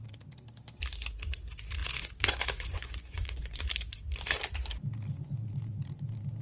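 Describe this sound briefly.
Clear plastic packaging crinkling and crackling in irregular clusters as stationery packs are handled and a plastic bag is pulled open.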